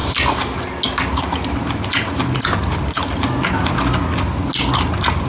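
Close-miked chewing of a mouthful of creamy fruit salad, with a few sharp, wet mouth clicks, the loudest about four and a half seconds in.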